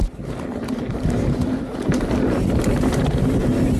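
Mountain bike riding fast down a dirt trail, heard from a camera mounted on the rider: tyres rolling over dirt with the bike rattling over bumps and wind on the microphone. There is a sharp knock about a quarter second in, and the noise grows louder as the bike picks up speed.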